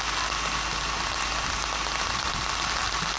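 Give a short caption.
A vehicle engine idling with a steady low hum, in segments that cut off and start abruptly.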